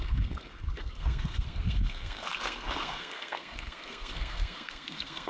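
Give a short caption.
Small waves lapping and gurgling against shoreline rocks beside a paddleboard, with uneven low rumbles of wind or handling on the microphone.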